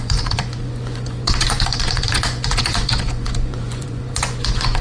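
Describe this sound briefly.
Fast typing on a backlit computer keyboard.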